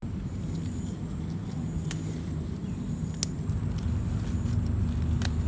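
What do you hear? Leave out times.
A few sharp clicks, about five spread over the stretch, as amaranth stems are snapped off by hand, over a steady low rumble.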